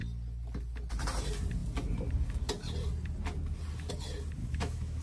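Metal spatula scraping and tapping against an iron tawa as a stuffed paratha fries in oil, with sharp clicks over a sizzling hiss that grows louder about a second in.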